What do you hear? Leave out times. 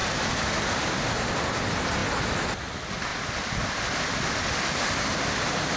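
Rough sea surf breaking and washing onto the shore, swelling and easing in surges, with wind rumbling on the microphone.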